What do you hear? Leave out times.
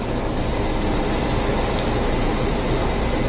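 Semi truck's diesel engine and tyre-and-road noise heard inside the cab while cruising on the highway, a steady drone.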